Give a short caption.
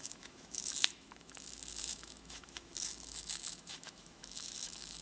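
Original battery of a Palm M515 PDA being pried off the circuit board it is glued and taped to. The adhesive gives with scraping and tearing sounds, and the metal pry tool clicks against the case in irregular bursts.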